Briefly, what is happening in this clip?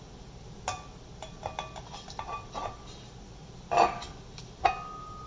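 Metal turntable platter being set down on its spindle and handled: a run of light metallic clinks and taps.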